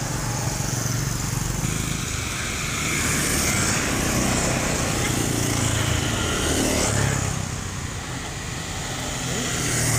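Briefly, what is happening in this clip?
Motor vehicles passing on a road: several swell up and fade away in turn, with a low engine hum under each.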